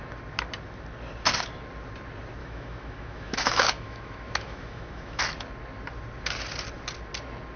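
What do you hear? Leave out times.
Metal paper clips clinking and rattling as they are picked out of a plastic tub and dropped into an aluminum foil boat: a string of short, irregular clicks, several of them loud.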